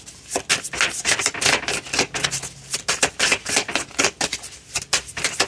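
Deck of tarot cards being shuffled by hand: a quick, irregular patter of short card clicks and slaps.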